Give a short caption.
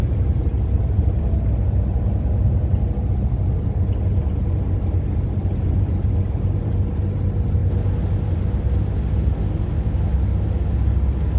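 Coach bus driving at road speed, heard from inside the passenger cabin: a steady low rumble of engine and road noise.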